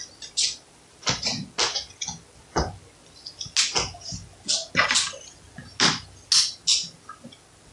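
Irregular short clicks and scratches of felt-tip markers: the tip stroking and tapping on paper, and plastic caps being pulled off and pushed back on.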